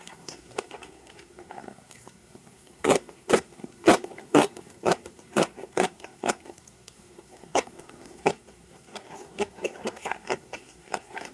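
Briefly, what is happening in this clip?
Close-miked crunching of pickled daikon radish being bitten and chewed.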